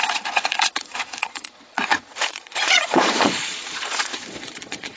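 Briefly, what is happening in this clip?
Loose dry rice being poured and worked by hand into a plastic bucket around a paper bag of rice, in repeated hissing, rustling spells with scattered clicks.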